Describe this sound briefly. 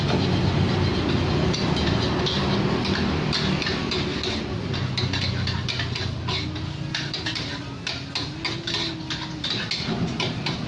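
Metal spatulas clanking and scraping against steel woks as fried rice and noodles are stir-fried.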